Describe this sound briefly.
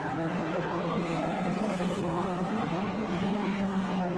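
Fox-body Ford Mustang mini stock race cars running laps together, their engines going steadily with pitch gliding up and down as they lift and accelerate through the turns.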